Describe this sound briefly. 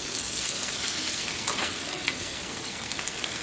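Pork intestines and shredded cabbage sizzling on a hot flat griddle, stirred and scraped with metal spatulas that click against the plate.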